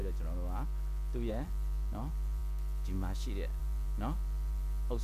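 Steady low electrical mains hum, the loudest sound, with a voice speaking at times over it.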